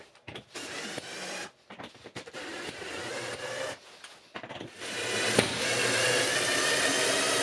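Cordless drill driving mounting screws through a plastic controller back plate into the wall: the motor whines in several short bursts, then runs longer and louder from about four and a half seconds in.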